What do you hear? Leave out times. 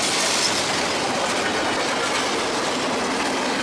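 CSX intermodal freight train's cars rolling past at speed: a steady, loud rumble of wheels on rail with continuous clickety-clack over the rail joints.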